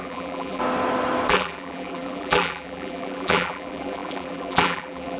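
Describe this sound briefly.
Meat cleaver chopping through a crisp deep-fried battered chicken breast onto a wooden cutting board.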